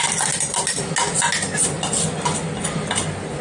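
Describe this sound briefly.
A metal spoon scraping and tapping against a stainless-steel mixer-grinder jar and steel vessel while spinach paste is emptied out, making a run of irregular metallic clinks and scrapes.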